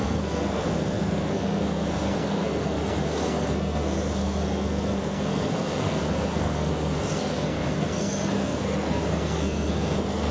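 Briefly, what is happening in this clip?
Steady low drone of an end-on-generation (EOG) power car's diesel generators, heard inside a closed coach as the train moves off, over the rumble of the wheels.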